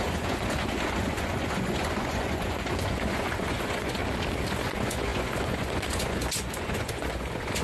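Steady rain falling, with a few sharp close ticks; the loudest comes about six seconds in, another near the end.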